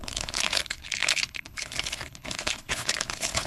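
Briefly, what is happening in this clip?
A thin clear plastic parts bag crinkling as it is handled.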